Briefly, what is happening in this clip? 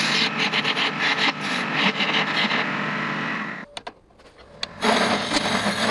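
Gouge cutting a spindle turning on a wood lathe: a continuous rough scraping hiss of the edge peeling shavings off the spinning wood, with quick irregular ticks.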